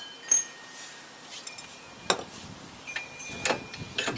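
A few sharp metallic clicks and knocks, spread over several seconds, as the lower shock absorber mount is fitted by hand on the rear axle. A low rumble builds near the end.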